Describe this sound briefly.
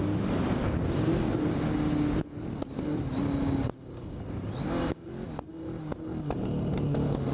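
Motorcycle engine running steadily.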